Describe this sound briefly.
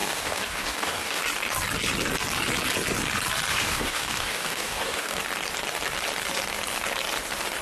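Steady rain pattering on an umbrella overhead, an even dense hiss of drops. A deeper rumble swells briefly a few times underneath.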